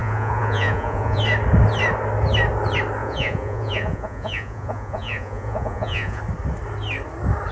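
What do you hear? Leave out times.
Chickens in a yard.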